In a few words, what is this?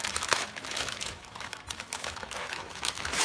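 paper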